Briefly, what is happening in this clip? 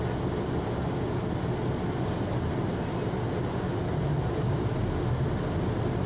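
Cabin ride noise of a 2020 Gillig BRT hybrid-electric transit bus under way: a steady rush of running noise with a low drivetrain hum.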